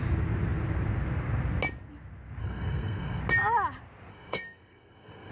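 A metal baseball bat striking a pumpkin, four sharp hits starting about one and a half seconds in, each with a brief metallic ring.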